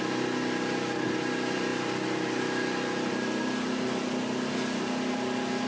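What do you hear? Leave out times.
The engine of a Hardy Navigator motor boat running steadily under way, heard from inside the cabin as an even hum with several held tones.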